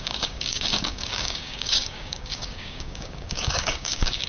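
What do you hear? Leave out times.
Pakistani coins clinking and jingling as they are picked up, sorted and piled in a hand on a cloth: irregular small metallic clicks throughout.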